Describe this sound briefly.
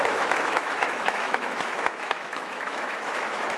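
Audience applauding, a dense patter of many hands clapping.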